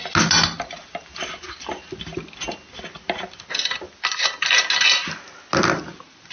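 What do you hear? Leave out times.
Metal clinks and knocks of hand tools working on a two-stroke brush cutter engine's crankcase during disassembly. The sounds come in scattered short strokes with pauses between them.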